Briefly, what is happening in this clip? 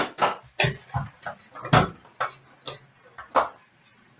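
Plastic shrink-wrap crinkling and tearing as a sealed 2015/16 Anthology hockey card box is unwrapped and its cardboard lid opened.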